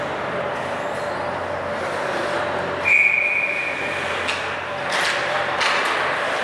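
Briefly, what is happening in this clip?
Steady hiss of ice arena noise.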